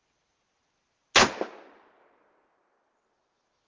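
A percussion cap fired on its own in a black powder revolver's chamber, with no powder or ball behind it: one sharp crack about one and a half seconds in, with a short echoing tail.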